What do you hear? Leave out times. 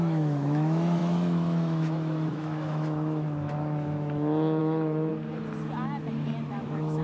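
Engines of cars lapping a race track, their revs rising and dipping through shifts and corners.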